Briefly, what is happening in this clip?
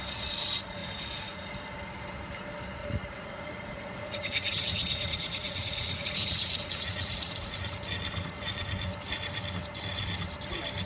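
Wood lathe turning a green log while a hand-held gouge cuts it: the tool scrapes and shaves the spinning wood in uneven passes over the steady hum of the lathe's electric motor.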